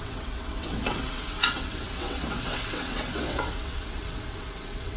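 Spice paste sizzling in a pressure cooker pot as a metal spatula stirs it, with a few sharp scrapes and clicks of the spatula against the pot. The masala is being cooked down with a little water added.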